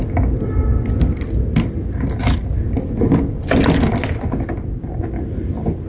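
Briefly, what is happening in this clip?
Heavy steel security chain and padlock being handled and pulled free, with irregular clusters of metallic clinks and rattles between short pauses.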